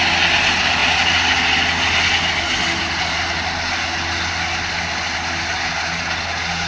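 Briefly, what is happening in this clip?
McCormick MTX tractor mowing grass with a Fella disc mower: a steady low engine hum under a dense hiss of the spinning mower discs, fading gradually as the tractor moves away.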